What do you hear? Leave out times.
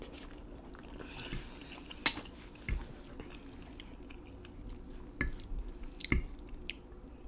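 Metal forks clinking and scraping on plates as spaghetti is twirled, with chewing close to the microphone. Sharp clicks come scattered throughout.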